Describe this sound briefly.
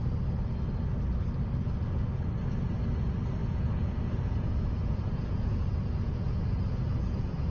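V/Line diesel passenger train running, a steady low rumble of engine and wheels on the track.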